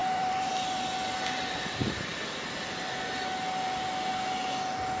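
Forklift running with a steady, even whine as it lowers and carries a heavy milling machine, with one short knock about two seconds in.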